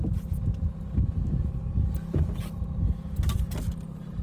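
Boat outboard motor running steadily, with wind buffeting the microphone and a few sharp knocks and clicks of gear on the boat.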